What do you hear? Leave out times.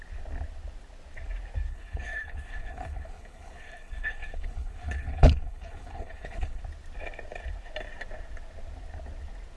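Muffled underwater sound picked up through a camera's waterproof housing: a steady low rumble of moving water, broken by a few sharp knocks and clicks.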